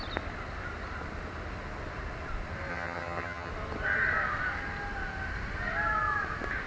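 Birds calling outdoors among trees, a few harsh calls in the second half, over a steady low rumble.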